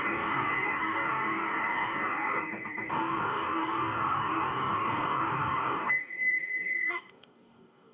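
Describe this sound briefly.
Computer boot data played off a vinyl record.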